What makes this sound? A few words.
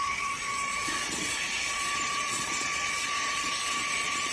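handheld vacuum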